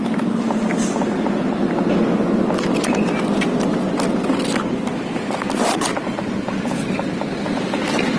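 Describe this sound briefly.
Handling noise from a phone on a selfie stick pushed up into a teak tree: leaves and twigs rustle and scrape against the phone.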